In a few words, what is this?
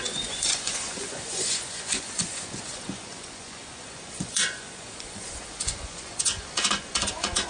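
hammer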